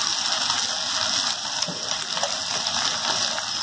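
Chopped colocasia leaves sizzling in hot coconut oil in a kadhai as they are tipped in from a plate: a steady frying hiss with a few faint ticks.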